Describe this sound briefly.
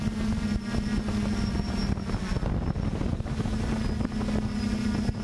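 Quadcopter drone's electric motors and propellers whirring steadily, heard from on board: a constant hum with a thin high whine above it, with wind rumbling on the microphone.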